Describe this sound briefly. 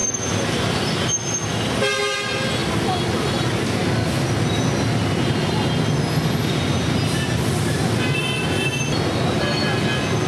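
Busy city street traffic.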